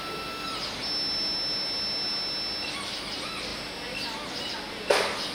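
Xhorse Dolphin XP-005 automatic key cutting machine running its clamp calibration: its motors whine in thin steady tones as the clamp carriage moves, with one sharp click about four and a half seconds in.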